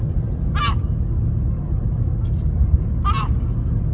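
A gull calls twice with short harsh cries, about a second in and again past three seconds, over a steady low rumble.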